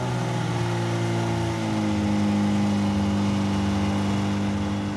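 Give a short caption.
Portable fire pump's engine running hard at high revs, driving water through the attack hoses to the spraying jets.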